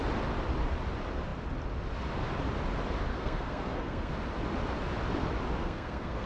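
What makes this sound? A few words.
ocean waves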